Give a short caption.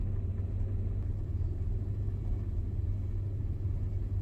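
Combine harvester running, heard inside its cab: a steady low drone with a deep hum that does not change.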